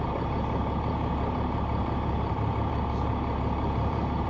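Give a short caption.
Inside a Neoplan AN459 articulated transit bus, heard from the rear seats: its Caterpillar C9 ACERT diesel engine runs steadily.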